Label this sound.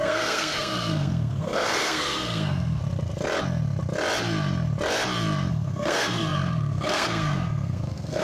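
motorcycle exhaust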